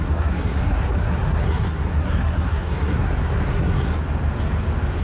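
Outdoor park ambience: a steady low rumble with faint, high bird chirps about once a second.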